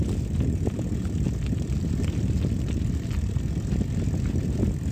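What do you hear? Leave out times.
Wind buffeting the microphone of a handheld camera carried by a moving cyclist, a loud, uneven low rumble, mixed with the rumble of bicycle tyres on the path.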